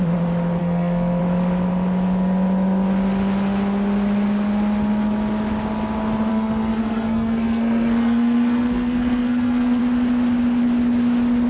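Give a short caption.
Formula 1000 race car's motorcycle-derived 1000 cc engine at speed, heard from the cockpit.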